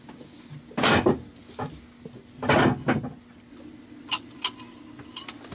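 A metal engine oil dipstick being wiped with a rag and handled: two rustling, scraping strokes, then two light sharp clicks. A faint low steady hum comes in halfway through.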